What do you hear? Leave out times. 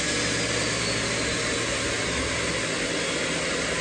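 Compound-turbocharged 5.9 Cummins turbo-diesel in a Dodge Ram dually running on a chassis dyno at light load, about 2,200 rpm, under a steady rush of air and roller noise.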